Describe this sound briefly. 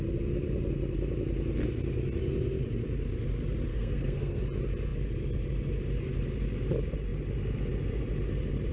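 Motorcycle engines idling close by, the camera bike's among them, with several throttle blips that rise and fall in pitch.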